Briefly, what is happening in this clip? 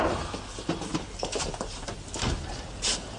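Scattered knocks and shuffling of several people moving about a room.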